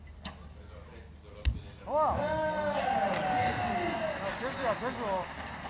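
A recurve bow shot, heard as a sharp thump a little under two seconds in, then several voices shouting and cheering with calls that swoop up and down, one held for more than a second.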